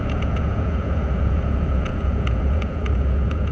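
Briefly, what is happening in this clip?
Cessna 150's four-cylinder Continental O-200 engine running steadily, heard from inside the small cabin while the plane rolls on the ground, with a steady high whine and frequent small rattles and knocks.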